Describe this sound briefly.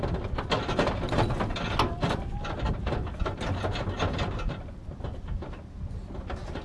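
Groove mountain bike and its carrier rack rattling and clicking irregularly as the vehicle carrying them jolts over a bumpy dirt road, over a steady low noise from the moving vehicle.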